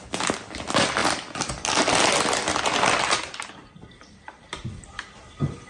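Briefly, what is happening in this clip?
Thin clear plastic bag crinkling and rustling as a flattened plush toy is worked out of it.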